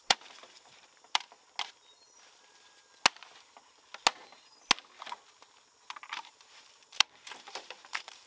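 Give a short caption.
A blade chopping green bamboo.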